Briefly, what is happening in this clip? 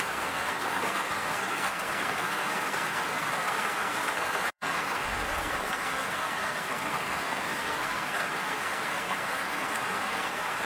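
Steady rain falling, an even hiss of drops.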